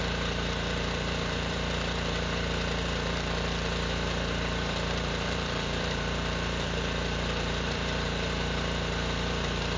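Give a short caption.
A gas pressure washer's Honda engine runs steadily, driving a hydro jetter that is pushing high-pressure water through a clogged drain line.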